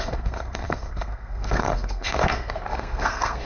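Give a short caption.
Paper pages of a picture book rustling and crinkling as the book is handled and its pages turned, with a few short crackles.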